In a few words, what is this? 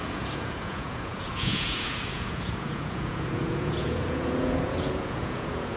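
ambience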